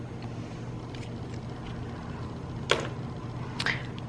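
Hands handling a paper planner and stickers: a few light taps and rustles, the loudest about three seconds in, over a steady low hum.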